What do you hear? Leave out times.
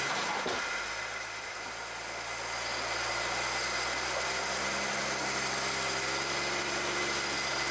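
Jeep Cherokee XJ engine running close to the microphone under light throttle while rock crawling, its revs stepping up and down again and again.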